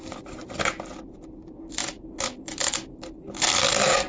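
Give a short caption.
Objects being handled close to the microphone.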